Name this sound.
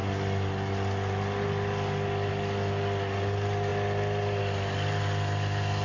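boat engine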